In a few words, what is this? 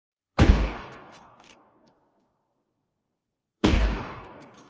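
rifle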